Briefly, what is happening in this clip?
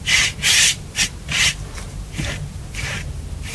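Flat bristle brush loaded with gouache stroking across gouache cardboard.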